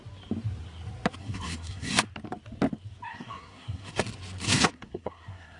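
Cleaver chopping a peeled raw green mango on a wooden cutting board: sharp knocks of the blade hitting the board, roughly one a second at an uneven pace.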